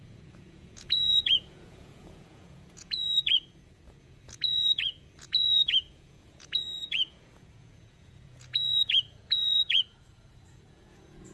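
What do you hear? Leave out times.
A caged prenjak, a rufous-headed tailorbird, calling over and over.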